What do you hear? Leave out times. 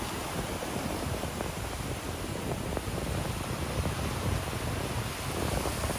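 Ocean surf: small waves breaking close in and foam washing up the sand.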